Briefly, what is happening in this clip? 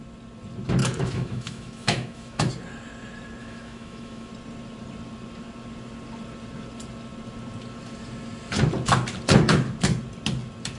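Knocks and slaps on a plastic cutting board as a large live olive flounder is held down and turned over, in several short clusters with quiet gaps between them.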